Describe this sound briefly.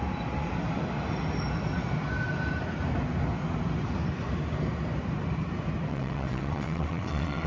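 Kinki Sharyo light rail train running past on street track: a steady low rumble of wheels and motors with thin high squealing tones.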